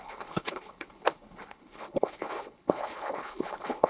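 Marker writing on a board: scratchy strokes with short sharp taps.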